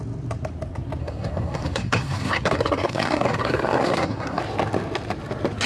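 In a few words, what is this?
skateboard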